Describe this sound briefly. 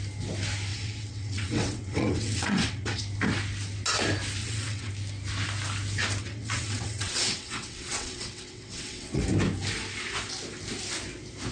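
Scattered light knocks and clatters of mopping gear being handled during floor mopping.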